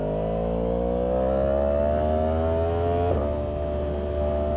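Yamaha MT-10's crossplane inline-four engine pulling under way, its note rising steadily as the bike accelerates, then holding level after a brief break about three seconds in.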